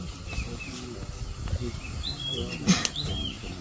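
Birds chirping, short downward-slurred calls repeating every second or so, with one sharp knock about three seconds in.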